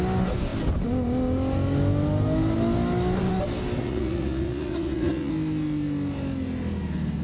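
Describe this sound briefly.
RB26 inline-six of a Datsun 240Z accelerating hard.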